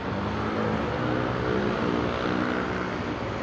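Roadside traffic noise, with a motor vehicle's engine passing close by that is loudest about one and a half seconds in, over steady road and tyre noise.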